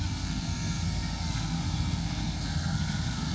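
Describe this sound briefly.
Massey Ferguson combine running as it harvests.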